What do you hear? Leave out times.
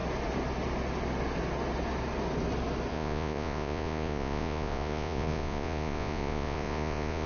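Steady road and engine noise of a car driving at speed on a highway, heard inside the cabin: an even rumble with a constant low drone.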